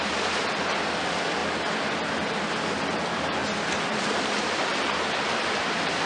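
Heavy demolition excavators' diesel engines running with a low, steady drone under a loud, even rushing noise that does not let up.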